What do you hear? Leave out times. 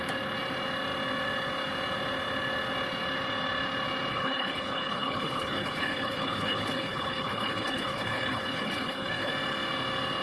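Wire-feed motor of a Multipro MIG-MAG 200G-SP MIG welder running steadily at full speed, a constant whine with no change in pitch, as it pushes solid welding wire through the torch cable to thread it to the tip.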